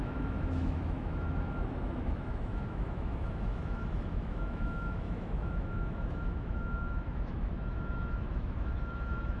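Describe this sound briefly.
Steady rumble of city traffic.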